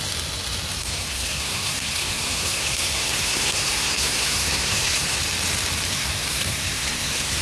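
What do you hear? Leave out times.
Chicken pieces with onions and peppers sizzling as they fry in a pan on a gas-canister camping stove.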